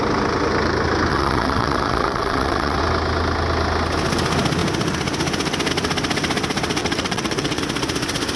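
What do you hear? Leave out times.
A Sonalika 745 III tractor's diesel engine driving a thresher, both running steadily.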